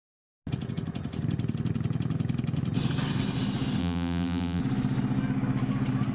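Yerf-Dog go-kart's small Tecumseh engine idling steadily, cutting in abruptly about half a second in; a brighter hiss joins it about two and a half seconds in.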